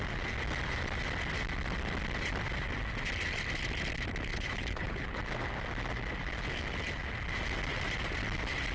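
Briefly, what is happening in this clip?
On-board riding noise from a BMW G 650 GS Sertao's single-cylinder engine at a steady cruise, mixed with loud wind rush on the camera microphone and a steady high whine over it.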